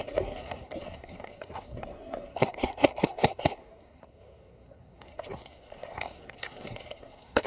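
Rustling footsteps through dry leaves and grass as an airsoft player runs forward to cover. About two and a half seconds in there is a quick run of sharp snaps, then it goes quieter, with a few single knocks and a louder double knock near the end.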